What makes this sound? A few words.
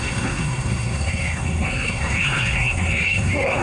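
duck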